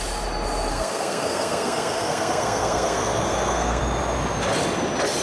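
Freight train rolling past, its steel wheels squealing on the rails. Several high, drawn-out squeals slowly slide up and down in pitch over a steady rolling rumble.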